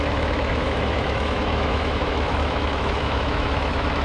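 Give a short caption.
A 1942 Fordson Model N's 4.4-litre four-cylinder petrol/TVO engine running steadily while the tractor pulls a two-furrow trailed plough through the soil.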